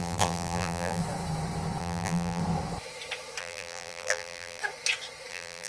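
Food frying in a pot on the stove, sizzling with scattered sharp crackling pops. The low hum underneath cuts out about two and a half seconds in.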